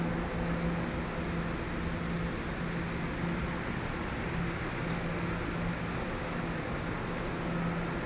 Yangmei Station - walk
Slowly walk into the platform from the station hall, Sony PCM D50 + Soundman OKM II
Taoyuan County, Taiwan, 14 August, 15:53